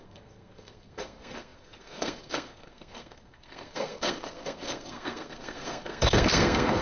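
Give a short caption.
Gunshots.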